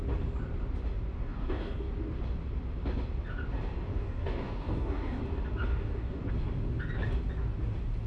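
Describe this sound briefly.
Electric local train running along the line, heard from inside the rear cab: a steady low rumble of wheels on rail with frequent clicks and clacks over the track.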